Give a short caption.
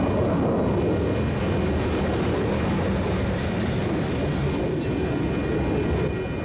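Union Pacific freight train of covered hopper cars rolling past close by.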